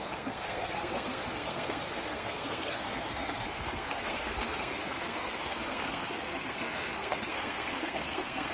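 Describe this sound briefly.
Small shallow stream running over stones, a steady even babble of flowing water.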